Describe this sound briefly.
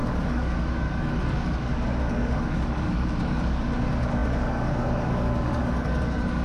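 Universal U650 tractor's four-cylinder diesel engine running steadily under load, heard from inside the cab, mixed with the running mechanism of a trailed Zmaj Zemun 223 corn picker harvesting maize.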